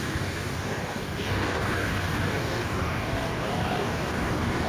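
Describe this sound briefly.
Road traffic: motor vehicles and motorbikes running past in a steady rumble, with indistinct voices.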